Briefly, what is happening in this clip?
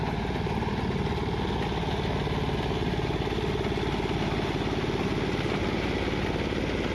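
A BCS three-wheel reaper binder's Greaves 10 HP engine running steadily under load as the machine cuts and binds standing wheat.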